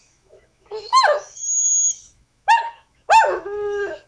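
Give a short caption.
A dog howling.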